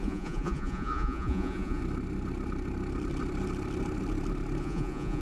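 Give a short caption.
Briggs & Stratton LO206 single-cylinder four-stroke kart engine running at racing speed, heard on board the kart. Its note rises and falls as the kart accelerates out of and slows into corners.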